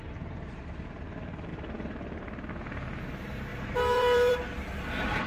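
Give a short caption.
Helicopter engine and rotor noise, growing steadily louder as the helicopter flies in low overhead.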